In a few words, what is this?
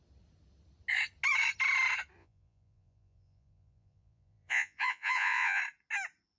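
rooster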